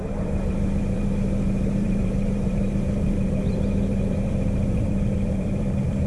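Narrowboat's engine running steadily under way, an even low drone with a strong constant tone.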